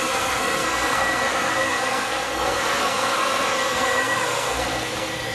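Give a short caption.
Rhino-Mat all-in-one auto mat wash-and-dry machine running with a rubber floor mat passing through, a steady blower-like whirring.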